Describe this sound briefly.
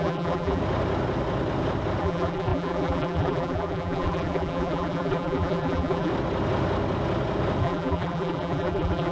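Heavy diesel engine idling steadily at close range, a constant low engine hum and rattle with no revving or change.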